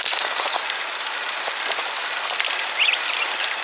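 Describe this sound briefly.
Scattered light metallic clicks and ticks of wire spokes being worked into a motorbike wheel hub and rim.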